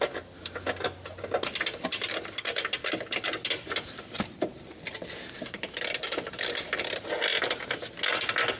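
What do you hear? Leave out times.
Bolts and metal parts clicking and clinking as bolts are fed in and started into their threads on a car's front crash bar assembly.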